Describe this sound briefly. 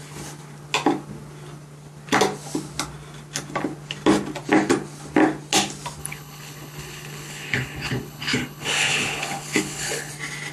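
Mora Companion MG carbon-steel knife cutting into a pine block by hand: short sharp clicks and scrapes of the blade in the wood, coming irregularly with each stroke. The edge has dulled from long cutting and is no longer biting well. A steady low hum runs underneath.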